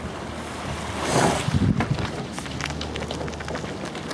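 Wind buffeting the microphone: a steady rush with two loud gusts close together about one and a half seconds in.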